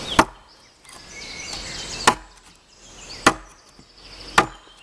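Fiskars X7 hatchet chopping into a wooden branch lying on a log: four sharp chops, the first followed by a pause of about two seconds and the others coming about a second apart. They are angled cuts that knock chips out of the wood.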